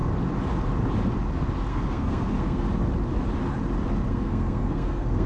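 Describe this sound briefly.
Sea-Doo personal watercraft engine running steadily at low speed, with water splashing around the hull and wind on the microphone.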